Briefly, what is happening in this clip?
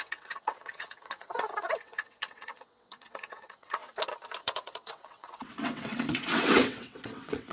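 Black metal case of a Bendix TRA-61A transponder being handled and slid off its aluminium chassis: a run of small clicks and rattles.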